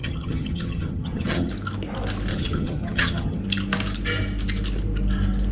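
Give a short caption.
Close-up mouth sounds of a person chewing bread and curry: many small, irregular wet smacks and clicks. A steady low hum runs underneath.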